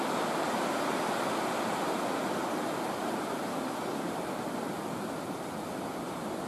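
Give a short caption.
Steady rush of flowing river water, an even noise with no breaks.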